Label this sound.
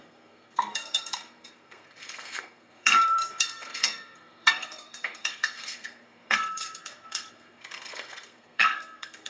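ice cubes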